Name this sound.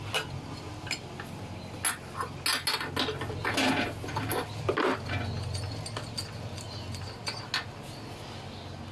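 tool handling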